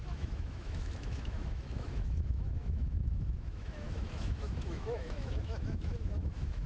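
Wind buffeting the microphone as a steady low rumble, with faint voices talking in the background, clearest a little past halfway.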